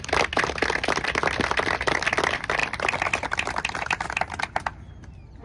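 Audience applauding with many people clapping at once. The applause stops about four and a half seconds in.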